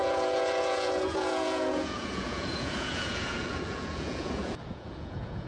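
Locomotive air horn sounding a chord of several tones for about two seconds, followed by the rumble of a running train that cuts off suddenly about five seconds in.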